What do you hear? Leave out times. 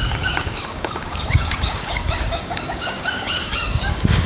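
Puppies whimpering and squealing: many short, high cries in quick succession, with a few dull thumps.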